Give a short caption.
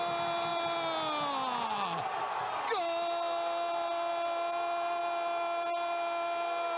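Male football commentator's drawn-out "goool" shout for a goal.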